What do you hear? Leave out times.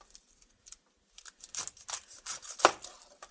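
Dry, papery onion skin crackling as a white onion is cut with a knife and peeled on a plastic cutting board: scattered crisp clicks and crackles.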